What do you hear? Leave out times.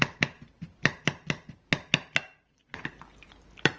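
A spoon stirring thick yogurt, cucumber and dill in a glass bowl, with repeated clinks and scrapes against the glass.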